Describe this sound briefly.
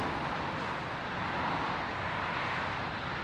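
Motorway traffic.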